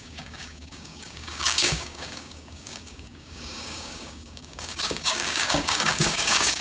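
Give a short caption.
Plastic shrink-wrap crinkling and tearing as hands work it off a large hardcover book.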